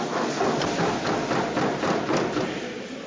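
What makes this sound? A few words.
meat slicer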